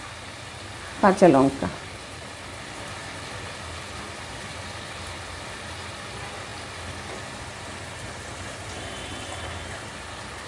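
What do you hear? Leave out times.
Steady sizzling of food frying in a kadai on a gas burner.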